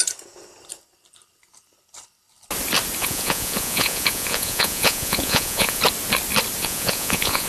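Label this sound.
chewing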